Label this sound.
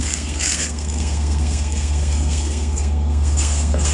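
plastic and foil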